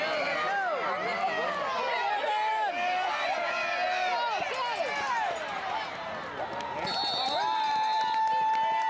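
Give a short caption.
Football crowd in the stands shouting and cheering, many voices overlapping.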